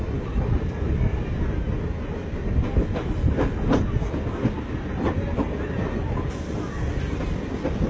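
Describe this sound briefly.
Local train running at speed, heard from its open doorway: a steady loud rumble and rattle of the coaches, with scattered sharp clacks.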